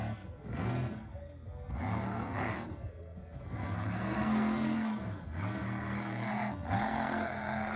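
Monster truck engine revving hard in repeated surges as the truck spins on the dirt, its pitch climbing and falling about six times.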